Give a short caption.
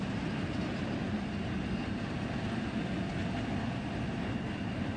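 Diesel-hauled freight train passing.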